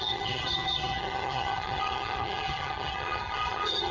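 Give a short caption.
Many car horns honking together in long, overlapping held blasts, a celebration honk from a street jammed with slow-moving traffic.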